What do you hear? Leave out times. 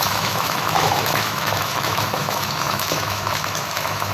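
Beaten egg frying with chopped vegetables on a hot tawa in oil and ghee, a steady sizzle with small crackles. It dies down gradually.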